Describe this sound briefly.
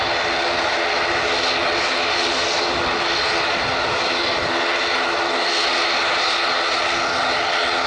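Airliner engines running loudly and steadily: a continuous rushing noise with several steady tones held through it.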